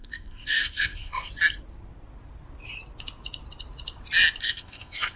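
Common goldeneye calling: flurries of short, clicky, high-pitched notes, one about half a second in and a longer one from about four seconds in.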